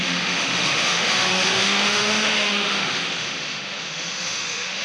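Car engine revving on a film soundtrack, its pitch gliding up and down over a loud rushing noise, dying away over the last couple of seconds.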